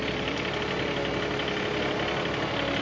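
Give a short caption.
Skid steer engine running steadily under load while pulling a stuck Toro Dingo mini skid steer out with a chain, its engine speed shifting a little now and then.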